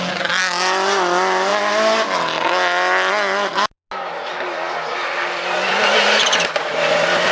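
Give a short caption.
Rally car engines revving hard, their pitch climbing and dropping over and over with gear changes and lifts off the throttle.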